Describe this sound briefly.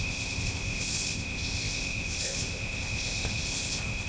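Night insects calling: a steady high-pitched cricket trill.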